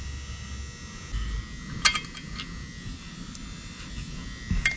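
Handling noise: a few light clicks, a quick cluster about two seconds in and one more near the end, among low bumps, over a steady faint hum.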